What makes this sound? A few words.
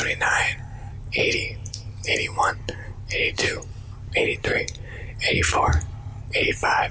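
whisper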